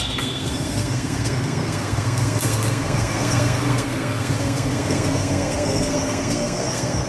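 A steady low mechanical hum, like machinery or a vehicle running, with a few faint clicks.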